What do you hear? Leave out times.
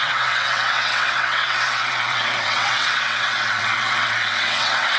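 Ford farm tractor's diesel engine running flat out under heavy load as it pulls a weight-transfer sled in a tractor pull.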